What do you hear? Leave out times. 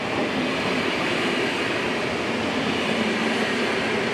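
SBB Re 460 electric locomotive departing with a train of double-deck coaches: its traction equipment whines in steady and slowly rising tones as it gathers speed.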